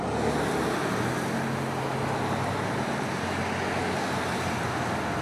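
Steady rushing outdoor background noise with no clear events, with a faint low hum for a couple of seconds starting about half a second in.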